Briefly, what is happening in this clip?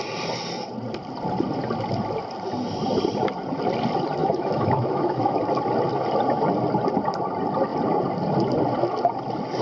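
Underwater bubbling and gurgling from a scuba diver's breathing through the regulator.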